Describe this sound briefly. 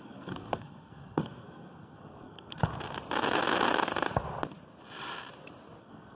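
Aerial fireworks shells bursting overhead.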